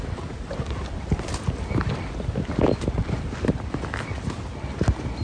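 Horses at the roadside: faint, irregular hoof clops and knocks, with no steady rhythm.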